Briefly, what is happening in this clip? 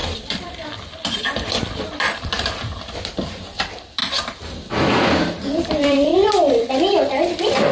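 Metal cookware clattering and knocking: a lid coming off a boiling pot, and a wire skimmer scooping boiled greens out of the pot into a metal basin. Sharp knocks are scattered throughout.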